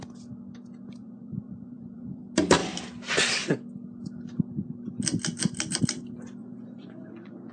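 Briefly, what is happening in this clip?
Fasco Charleston 52-inch ceiling fan running, its motor giving a steady hum. Three short bursts of clicking and rattling break in.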